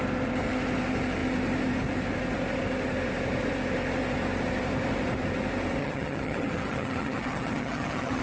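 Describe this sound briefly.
Kato crawler excavator's diesel engine running loudly with a steady tone.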